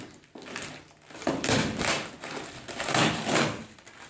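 Packing tape being cut and pulled off a cardboard box, a handful of short, irregular rasping rips and scrapes on the cardboard.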